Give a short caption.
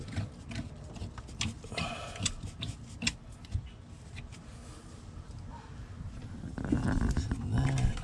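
Scattered clicks, knocks and scrapes of hand-tool work: a screwdriver loosening a hose clamp on the heater core hoses, and the rubber hoses being worked loose by hand.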